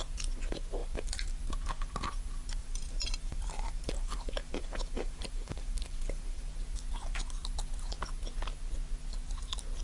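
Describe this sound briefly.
Close-miked chewing of a crumb-coated marshmallow treat, with many small, sharp crunches.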